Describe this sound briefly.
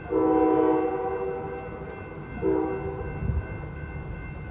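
Locomotive air horn on a Finger Lakes Railway freight train sounding the grade-crossing signal: long, long, short, long, each blast a chord of several chime notes. The train's low rumble runs underneath.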